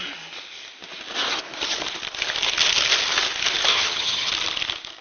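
Paper crumpling and rustling as a gift box is unwrapped and its packing paper pulled aside. It is a dense, continuous crackle that grows louder about one and a half seconds in and dies away near the end.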